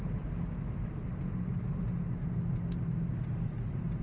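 Steady engine and road noise heard from inside the cabin of a moving car, a low, even hum.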